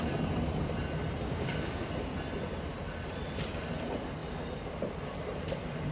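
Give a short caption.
Amtrak Cascades passenger train: first the approach, with a steady layered tone and a slowly falling low tone.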